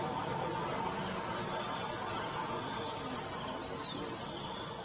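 Steady, high-pitched chorus of forest insects, with a low background hiss of outdoor ambience.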